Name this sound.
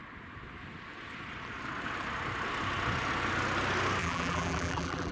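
car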